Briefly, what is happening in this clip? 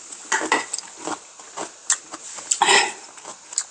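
Wooden spoons clicking and scraping against a large metal bowl of bibimbap, in many short knocks, with close-up chewing and other eating mouth sounds.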